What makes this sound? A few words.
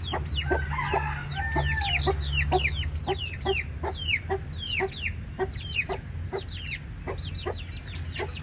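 chick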